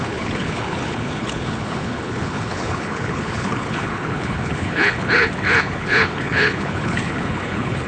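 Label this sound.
duck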